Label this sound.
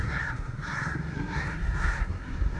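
crow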